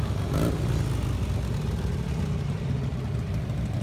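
Motorcycle engines running at low speed, a steady deep rumble, with one short sharp click just over half a second in.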